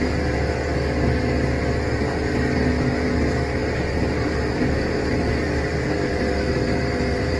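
Steady low electrical hum with a faint hiss, unchanging throughout; the hands coiling the soft dough make no distinct sound over it.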